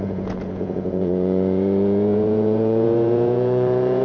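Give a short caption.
Yamaha FZ6's 600 cc inline-four motorcycle engine pulling through the gears while riding.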